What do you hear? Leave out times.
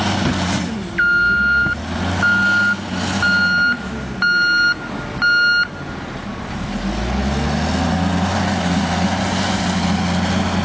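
Cat 966G Series II wheel loader's diesel engine revving up and down as it pushes into a dirt pile, lifts its bucket and backs away.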